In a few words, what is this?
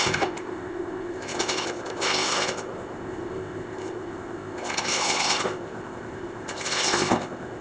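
power tool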